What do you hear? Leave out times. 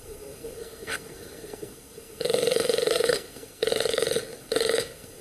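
Airsoft electric rifle (AEG) firing three short full-auto bursts, a buzzing motor-and-gearbox whir with rapid ticking.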